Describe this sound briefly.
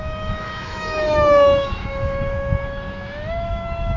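Electric motor and propeller of a foam scratch-built RC F-15 model whining steadily in flight.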